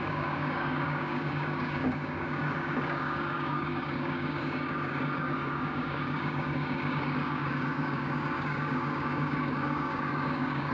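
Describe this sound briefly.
Steady hum and whir of electric motor-driven machinery: a water-pump motor turning a car alternator by a belt, with an electric drill spinning.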